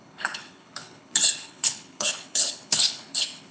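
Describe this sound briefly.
A metal fork scraping and clinking against a stainless steel mixing bowl while a wet salmon mixture is stirred.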